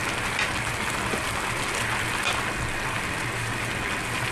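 Wooden spatula stirring rice that is about 70% cooked in a metal pot, over a steady hiss of the cooking rice. The spatula knocks sharply against the pot twice, about half a second in and again about two and a half seconds in.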